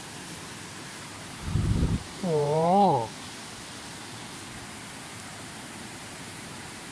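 Shallow mountain stream running over stones, a steady rushing. About a second in, a brief low rumble on the microphone, followed straight after by a man's short wordless exclamation whose pitch rises and falls.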